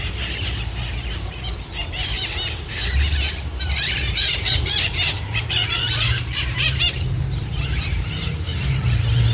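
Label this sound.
birds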